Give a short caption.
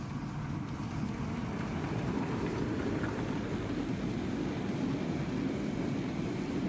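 Steam-hauled narrow-gauge passenger train passing close by.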